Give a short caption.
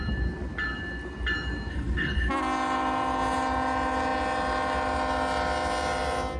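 BNSF diesel freight locomotives approaching with a steady low engine rumble while the lead unit sounds its multi-chime air horn.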